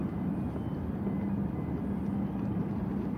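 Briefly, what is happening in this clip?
Steady low rumble with a constant hum, broken several times by short scratchy bursts as a spinning reel is wound in against a hooked fish.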